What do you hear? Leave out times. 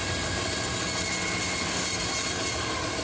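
Bandsaw cutting a maple neck blank: a steady machine whine with the high hiss of the blade in the wood, its level wavering a little as the cut goes on.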